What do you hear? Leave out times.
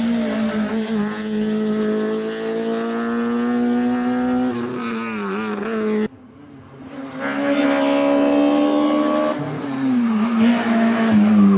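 Hillclimb race car's engine held at high revs as it climbs through bends, its note dipping and rising with lifts and gear changes.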